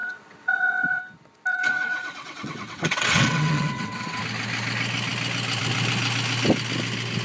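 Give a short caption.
A few dashboard chime beeps.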